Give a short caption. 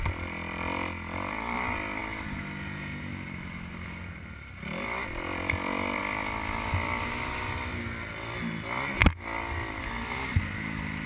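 Dirt bike engine, heard close from the rider's helmet camera, revving up and falling back over and over as the bike is ridden around a motocross track, with sharp knocks from bumps in the track.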